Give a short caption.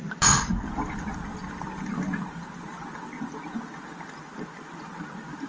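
A scuba diver breathing through an open-circuit regulator underwater.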